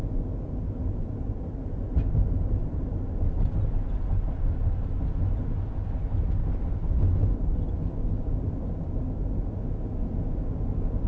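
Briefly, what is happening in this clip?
Road and engine noise inside the cab of a 16-foot moving van cruising on the highway: a steady low rumble, with a couple of faint clicks.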